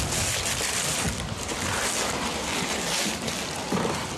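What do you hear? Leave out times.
Large clear plastic bag crinkling and rustling in irregular bursts as it is pulled up and off a boxed air fryer oven.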